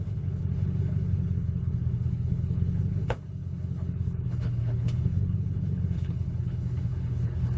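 Pickup truck engine running steadily at low speed, a low rumble, as the truck backs its rear wheel slowly onto a flat tire to push the bead off the rim. A single sharp click a little over three seconds in.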